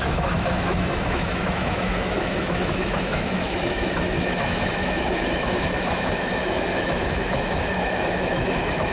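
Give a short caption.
Double-headed steam train, LMS Royal Scot 46100 and BR Britannia 70000, running past at low speed.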